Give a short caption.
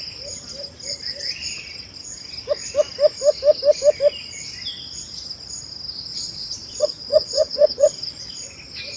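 White-eared brown dove cooing in repeated bursts.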